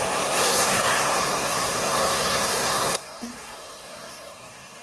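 Handheld hair dryer blowing a steady rush of air while drying hair. About three seconds in the sound drops abruptly to a quieter steady level.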